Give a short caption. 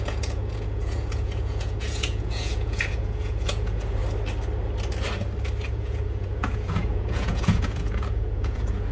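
Paper and thin cardboard being handled: a small paper sleeve slid open and its contents pulled out, making scattered light rustles and sharp little clicks over a steady low background hum.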